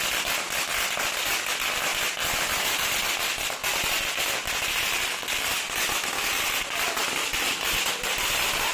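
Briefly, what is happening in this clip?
Firecrackers going off in a rapid, continuous crackle: dozens of sharp pops packed close together without a break.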